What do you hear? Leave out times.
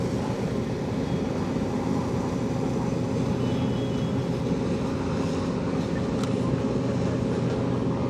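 An engine running steadily at one constant speed: a continuous drone with a fixed hum that does not rise or fall.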